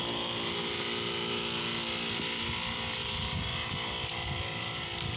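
Knapsack sprayer's electric pump running steadily, with the hiss of pesticide spray from the lance nozzle.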